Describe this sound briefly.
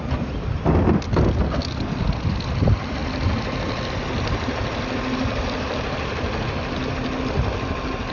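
Garbage truck on a cardboard collection run.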